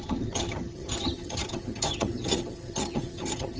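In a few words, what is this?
ratchet wrench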